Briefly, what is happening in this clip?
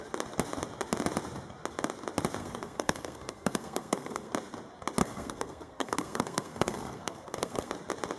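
Fireworks display.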